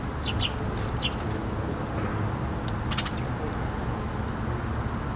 Sparrows in their bush (bed time). Workers in village street. Distant traffic noise. Passing plane. We can also hear swift calls.
Moineaux dans leur buisson (à l’heure du coucher). Voix d'ouvriers dans la rue du village. Bruit de trafic lointain. Passage d’un avion. On peut aussi entendre des martinets.
Roskilde, Denmark, 1 August 2018